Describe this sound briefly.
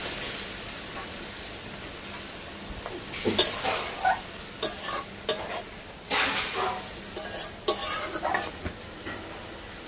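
Koi fish curry sizzling in a metal kadai, nearly done, while a metal spatula stirs it, scraping and clinking against the pan.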